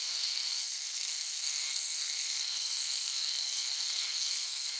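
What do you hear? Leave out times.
Angle grinder grinding a forged steel bar round.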